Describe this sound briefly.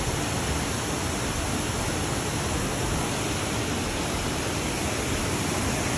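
Water rushing through a narrow rock gorge: a steady, even rushing noise that does not change.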